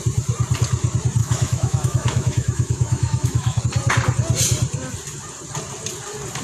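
Small motorcycle engine idling close by with a quick, even putter, stopping about four and a half seconds in.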